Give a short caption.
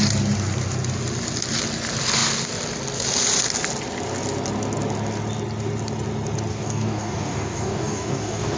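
Off-road 4x4 engines running on a dirt forest track, with tyres crunching over dry leaves and soil.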